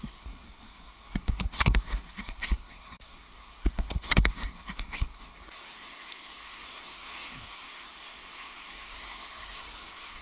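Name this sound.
river water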